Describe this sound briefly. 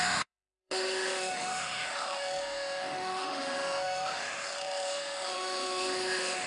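Control-line stunt model airplane's motor running steadily as the plane flies its laps on the lines, a buzzing hum whose pitch drifts gently up and down.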